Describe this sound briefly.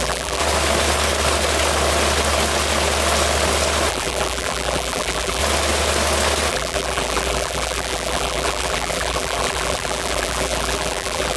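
Steady rain falling on wet ground and foliage, an even hiss with no let-up, over a steady low rumble.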